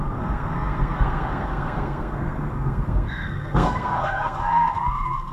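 Car road and engine noise picked up by a dashcam. About three and a half seconds in comes a sharp bang, then a wavering screech for about two seconds that fades away: the sound of a road collision.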